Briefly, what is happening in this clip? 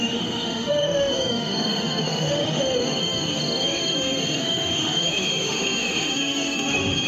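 Passenger train coach rolling slowly along a platform as it brakes on arrival, with a steady rumble from the running gear.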